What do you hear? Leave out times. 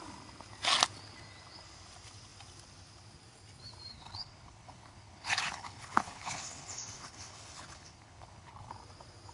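Near-quiet forest background with a faint steady high tone and a few brief rustles.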